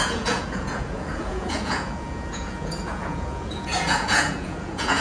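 A few short clacks and clinks of wooden serving tongs against plates and bowls, with the rustle of cabbage leaves being lifted onto a plate.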